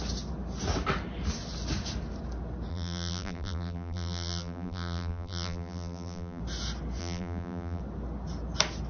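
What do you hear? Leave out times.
Pencil scratching on sketchbook paper in repeated short strokes while drawing lines.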